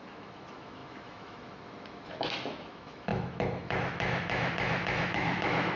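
Small hammer tapping brass pins through a brass hasp into a wooden box: about ten quick, light taps, roughly three a second, starting a little past the middle.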